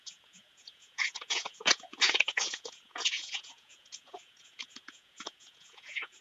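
Paper instruction leaflet being handled and unfolded by hand: irregular rustling and crinkling in short clusters, with scattered small clicks between them.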